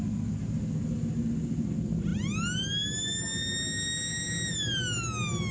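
A high-pitched mechanical whine that spins up quickly about two seconds in, holds a steady pitch for about two seconds, then winds down slowly, like something coasting to a stop. Under it runs a steady low rumble of engines.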